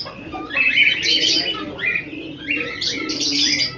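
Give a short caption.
Caged birds in an aviary of chukar partridges, doves and pigeons calling: short high chirping notes repeated in quick clusters throughout, with low cooing at times.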